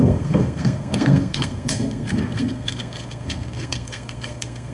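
Small hand screwdriver driving screws into the plastic feeder housing of an Ultimaker 2+ 3D printer, with scattered sharp clicks and light knocks of plastic parts being handled, densest in the first three seconds. A steady low hum runs underneath.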